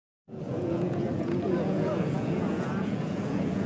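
Dense crowd babble: many voices talking and calling at once, starting abruptly about half a second in and holding steady.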